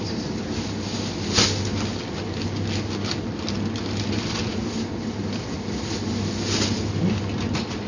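Clear plastic carrier bag rustling as groceries are packed into it, with scattered clicks and a sharp knock about one and a half seconds in, over a steady low hum.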